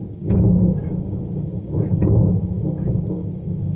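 Distant explosions at a burning ammunition depot: a sudden blast about half a second in that rolls off into a low rumble, then another swelling boom around two seconds in.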